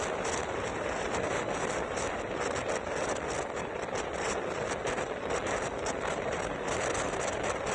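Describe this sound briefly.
Motorcycle riding along at a steady pace: the steady rush of wind over the microphone mixed with engine and road noise.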